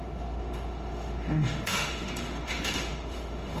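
A sharp click about two seconds in, then a few lighter clicks about a second later, over a steady low hum.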